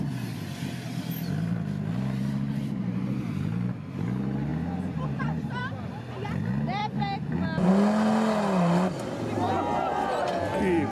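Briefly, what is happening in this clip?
Off-road trial 4x4 special's engine revving hard under load as it climbs over rocks, the pitch rising and falling repeatedly as the throttle is blipped on and off.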